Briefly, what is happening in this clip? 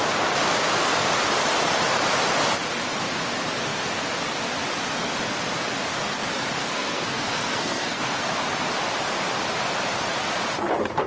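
Steady rain heard as an even hiss across several shots.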